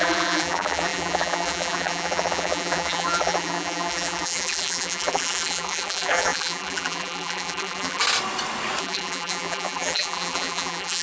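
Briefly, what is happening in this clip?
Metal hand tools and compressor parts clinking and scraping.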